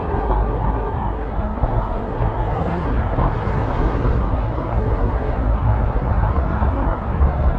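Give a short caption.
Steady city rumble, heaviest in the low end.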